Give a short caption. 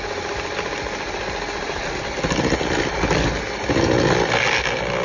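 Electric hand mixer running steadily, its two wire beaters whisking cake batter in a bowl, with a dense rattle and scrape of the beaters against the bowl.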